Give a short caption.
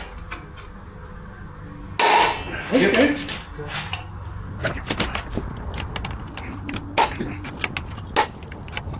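Sharp metallic clinks and knocks of tools and parts against an outboard lower unit's gear case as the bearing carrier is being worked loose.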